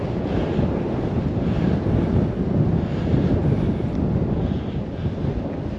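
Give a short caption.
Wind blowing over the microphone, muffled by a wind cover, with small waves lapping against the rocky embankment.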